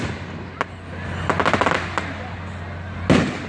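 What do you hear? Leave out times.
Aerial fireworks shells bursting overhead.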